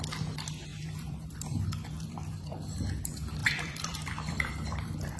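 A bully-breed dog chewing a chunk of raw meat, with irregular clicking, smacking bites of its jaws.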